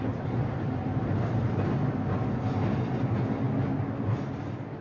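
Train wheels rolling along the track with a steady rumble and irregular clacks over the rail joints, fading down near the end.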